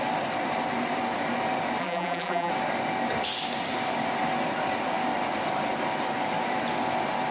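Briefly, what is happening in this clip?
PVC medical tube extrusion line running: a steady machine drone with several fixed whining tones from its motors and haul-off.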